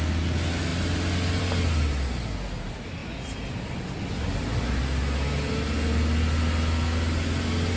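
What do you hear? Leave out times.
Hyundai van's diesel engine, heard from inside the cab, held at raised revs of about 2000 RPM for a smoke emission test.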